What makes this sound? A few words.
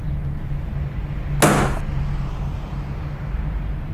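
bang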